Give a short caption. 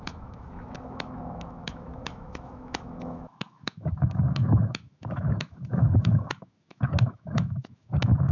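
A wide landscape rake dragged over mud and through shallow floodwater.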